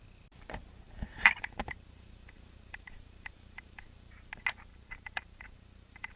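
Footsteps on stone steps: shoes tapping and scuffing on the stone in short, irregular ticks, two or three a second, with a few louder knocks about half a second in.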